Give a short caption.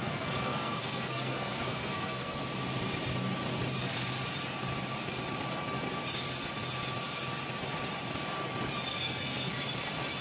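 Vertical band sawmill running: a steady whine from the band saw over motor hum and the running of the log carriage along its rails.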